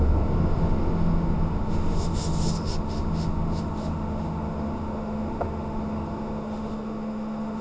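Barn swallow nestlings giving high, rapid begging chirps in a burst from about two seconds in, fading out by about four and a half seconds, then starting again near the end as food is offered.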